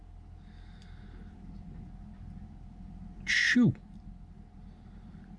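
A man's drawn-out hissed "shoo", the hiss sliding into a falling voiced tail, about three seconds in and again at the very end, over a faint steady hum inside a van cab.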